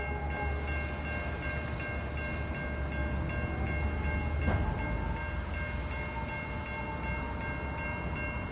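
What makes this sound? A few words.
freight train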